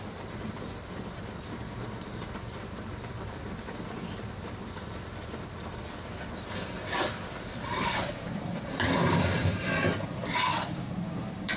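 Bamboo satay skewers of grilled chicken being set down on a wooden plate of mashed potato: a run of short scrapes and clatters over a steady low hiss, starting about halfway through, with two sharp clicks near the end.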